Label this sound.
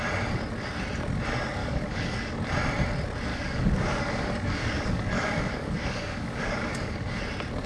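breathing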